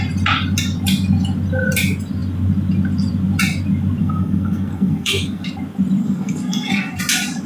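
Rubber examination gloves squeaking and rubbing in short, scattered squeaks as they are pulled on and worked over the fingers, over a steady low hum.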